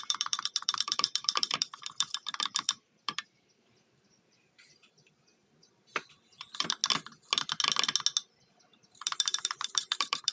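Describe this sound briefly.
A paintbrush stirring thick paint in a glass jar: a rapid, dense clatter of taps against the glass in three stretches.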